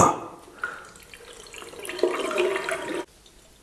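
Bathroom basin tap running a thin stream of water into a small plastic toy water pistol to fill it, from about two seconds in until just after three. It opens with a short, loud sound that slides down in pitch.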